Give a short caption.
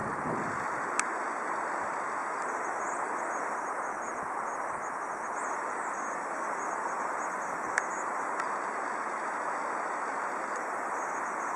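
Steady distant rush of an Airbus A319's jet engines as the airliner taxis, with insects chirping faintly and high in the grass.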